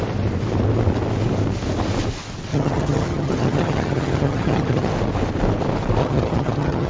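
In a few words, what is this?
wind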